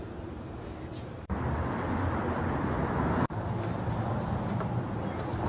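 Short hisses of an aerosol spray-paint can, about six brief sprays roughly a second apart, over a steady low rumble of street traffic that gets louder about one and a half seconds in.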